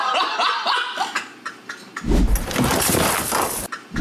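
Men laughing hard in short, rapid bursts, then, about two seconds in, a loud rustling and bumping of movement close to a headset microphone as one of them doubles over laughing, with a second short bump near the end.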